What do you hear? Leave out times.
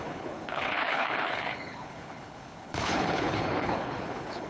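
Aerial firework shells bursting.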